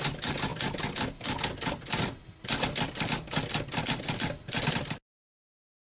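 Typewriter keys typing in a fast, uneven run of clacks. There is a short pause about halfway, followed by one sharper strike, and the typing stops abruptly near the end.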